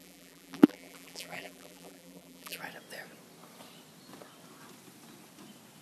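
Soft whispering, with a single sharp knock about half a second in.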